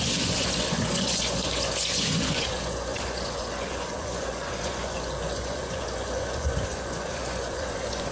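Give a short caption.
Water from a tap splashing into a sink while dishes are washed.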